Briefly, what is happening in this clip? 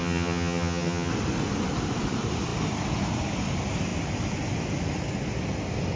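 Small waterfall pouring into a rock pool.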